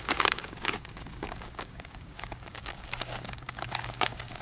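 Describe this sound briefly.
A Mountain House freeze-dried meal pouch crinkling in the hands as it is handled.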